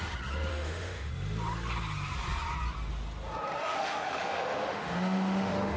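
Car engines revving and tyres skidding and squealing in an action-film chase soundtrack, with pitch glides rising and falling throughout.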